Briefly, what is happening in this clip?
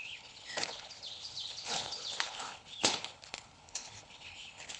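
Small birds chirping in short, repeated calls, with a few sharp knocks and rustles from a taped cardboard box being handled.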